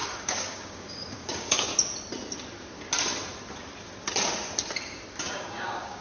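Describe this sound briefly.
Badminton rally.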